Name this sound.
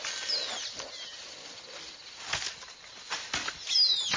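machete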